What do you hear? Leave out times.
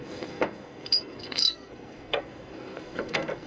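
Metal hand tool working a bolt in a truck's front bumper.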